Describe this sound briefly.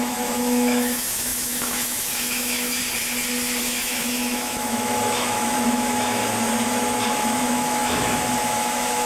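Metalworking machines running in a factory workshop: a steady motor hum with a constant whine.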